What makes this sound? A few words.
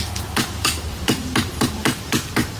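strikes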